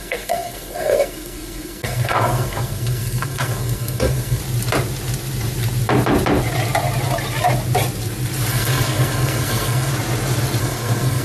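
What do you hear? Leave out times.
Sausage and onion in tomato sauce sizzling in a frying pan, stirred with a wooden spoon that knocks against the pan several times, over a steady low hum.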